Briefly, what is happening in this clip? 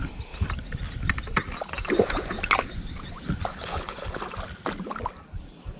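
Spinning reel being cranked with scattered clicks and rattles while a hooked silver carp is reeled in, with wind buffeting the microphone in gusts.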